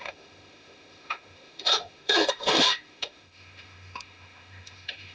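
A few faint, sharp ticks, then a quick cluster of four or five louder knocks about two to three seconds in, then more faint scattered ticks.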